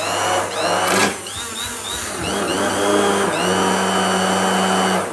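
Electric immersion blender running in a saucepan of tomato sauce, puréeing it; the motor's whine rises and falls in pitch as the blade works through the sauce, and it switches off shortly before the end.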